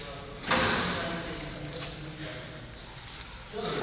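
A sudden slam about two-thirds of a second in, followed by a noise that fades away over the next few seconds in a tiled restroom.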